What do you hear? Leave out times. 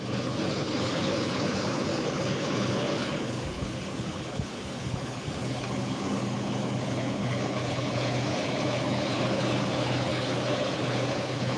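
Single-disc rotary floor polisher running steadily, its motor humming as the pad turns on the floor.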